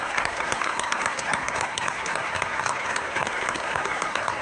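Audience applauding, a dense, steady clapping with some individual claps standing out.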